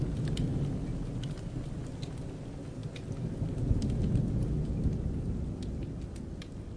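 A low, steady rumble with scattered faint ticks, slowly fading out.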